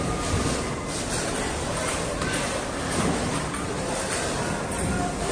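A table tennis rally: scattered light clicks of the ball on the paddles and table over a steady, loud noisy rumble of the hall.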